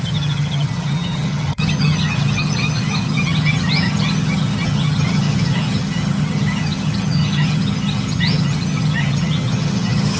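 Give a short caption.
Greater flamingo flock keeping up a low, steady, goose-like gabbling.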